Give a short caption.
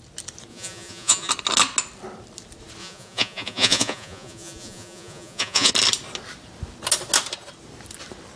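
Small steel screws clinking against each other and against the aluminium clutch cover of a 1975 Suzuki TS250 engine as they are picked out and set in, in scattered sharp clicks and short clatters.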